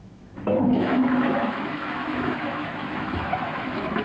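A toilet flushing: after a quiet first half second, a sudden loud rush of water into the bowl starts and runs on steadily.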